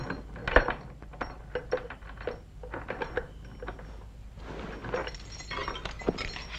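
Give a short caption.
Metal latches and lock on a tall metal cabinet door being rattled and worked by hand: rapid clicking and clanking.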